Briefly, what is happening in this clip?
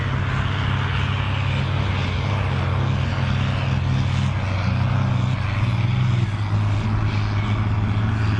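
Volvo BM 810 Turbo tractor's turbodiesel engine running hard under heavy load while pulling a plough at speed.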